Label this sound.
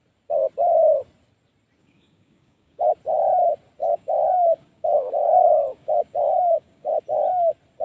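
dove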